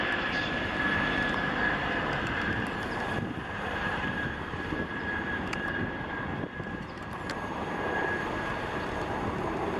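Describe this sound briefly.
Los Angeles City Fire Department helicopter flying away.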